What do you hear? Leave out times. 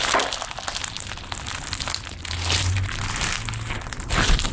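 Clear slime loaded with foam beads being squeezed and stretched by hand: a continuous crunching and crackling.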